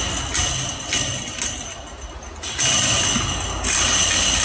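A metal dog chain clinking and rattling as it is pulled and untangled, a string of short sharp clinks with a light ringing, over a low rumble; it quietens briefly in the middle and picks up again.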